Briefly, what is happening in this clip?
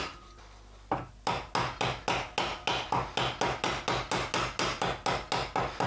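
Small hammer tapping rapidly on brass wire laid in a groove along a brass sheet, backed by a bench vice, swaging the wire flat into the sheet.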